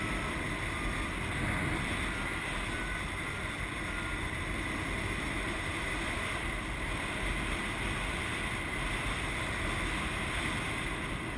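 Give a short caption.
Steady rush of airflow over a paraglider's harness-mounted camera microphone in flight, with no engine.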